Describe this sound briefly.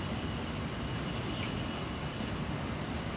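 Steady running noise inside a Shinkansen bullet train's passenger cabin at high speed: an even rumble of wheels on rail and rushing air.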